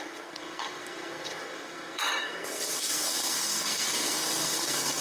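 Kitchen tap running into a stainless steel sink while food processor parts are rinsed under it. A sharp clatter comes about one and a half seconds in, just before the water starts, with a few light knocks before it.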